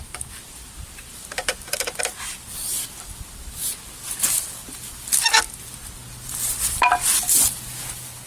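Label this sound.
wooden slats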